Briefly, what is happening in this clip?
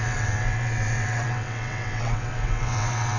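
Wahl Figura lithium-ion cordless horse clipper with its five-in-one adjustable blade running with a steady, quiet buzz as it clips the coarse hair along a horse's jawline.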